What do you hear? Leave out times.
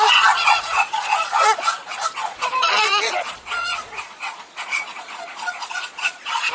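A flock of flamingos calling continuously, with many nasal calls overlapping.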